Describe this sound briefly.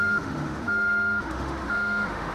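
Diesel engine of a Komatsu D155AX crawler bulldozer working, its revs rising and falling several times.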